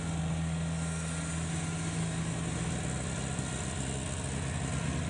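Kubota DC70 rice combine harvester's diesel engine running steadily, a little louder from about half a second in, as the tracked machine drives off across the field.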